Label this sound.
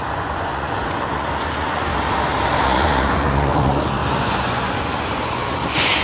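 engine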